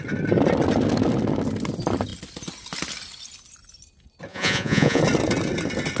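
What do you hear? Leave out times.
A run of separate drop impacts: paint-filled balloons and containers hitting a tiled floor from height, bursting and splattering, with a breaking, crunching edge.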